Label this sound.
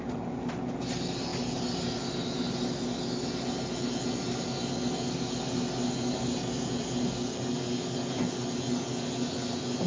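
hum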